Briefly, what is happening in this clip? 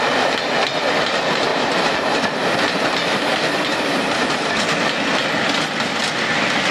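A diesel-hauled passenger train passing close by. An English Electric locomotive leads, and a rake of coaches follows, their wheels clattering over the rail joints.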